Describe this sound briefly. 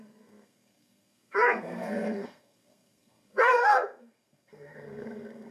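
Foxhound–springer spaniel mix dog growling.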